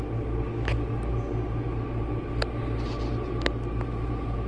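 Steady low hum of a small tiled restroom's room tone, with a faint steady whine above it and a few light clicks.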